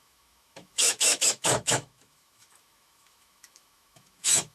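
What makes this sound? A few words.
cordless drill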